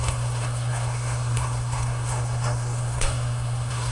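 Red onion, ginger and garlic frying in vegetable oil in a pot: a steady light sizzle over a low hum, with one sharp knock a little after three seconds in.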